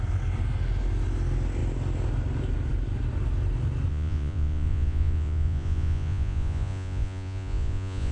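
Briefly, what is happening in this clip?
Road traffic, mostly motorcycles, riding past with their engines running, over a loud steady low rumble.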